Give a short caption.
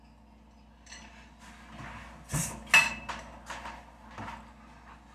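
Ceramic dishes clinking and knocking as a white ceramic bowl is fetched.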